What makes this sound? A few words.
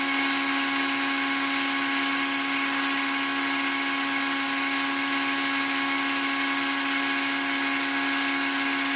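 rotary tool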